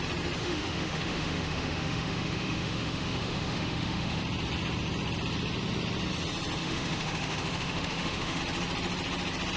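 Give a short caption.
Engine-driven rice threshing machine running steadily while sheaves of rice are fed into its drum.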